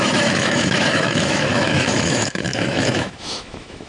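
A small engine running steadily close by, then cutting off suddenly about three seconds in.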